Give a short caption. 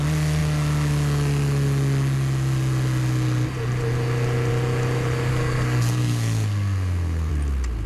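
Exomotive Exocet kit car's engine heard through its side exhaust while driving.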